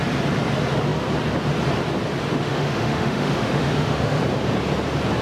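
Strong wind buffeting the microphone over the rush of the sea around a boat under way, a steady noise with a low hum beneath it.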